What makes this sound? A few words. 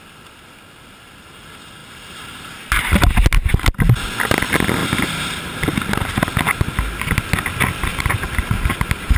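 camera handling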